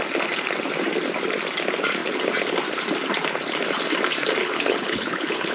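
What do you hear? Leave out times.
Light rain pattering and dripping steadily, a dense crackle of small drops.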